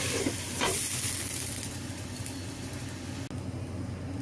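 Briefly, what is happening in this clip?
Sliced onions, tomatoes and green chillies sizzling in oil in a nonstick pan as they are stirred with a wooden spatula.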